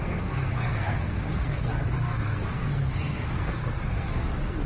Yongkang Park, Taipei City - Holiday in the Park
Holiday in the Park, A lot of tourists, The sound of children playing games
Sony PCM D50+ Soundman OKM II